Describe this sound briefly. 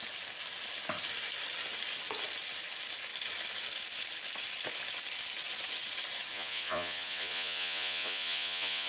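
Chicken fillets sizzling steadily as they fry in hot liquid margarine, the hiss growing a little louder as more pieces go in. A few sharp clicks from the wooden tongs sound as the pieces are laid in the pot.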